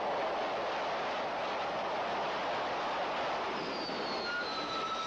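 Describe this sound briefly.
Jet aircraft engine running with a steady rush.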